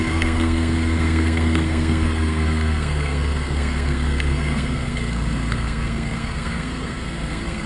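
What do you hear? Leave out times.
Inflatable boat's outboard motor running with a steady hum.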